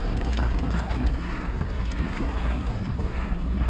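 Mountain bike descending a fast, rocky, loose gravel trail: tyres crunching over stones and the bike rattling with many small knocks, over a steady low rumble of wind on the microphone.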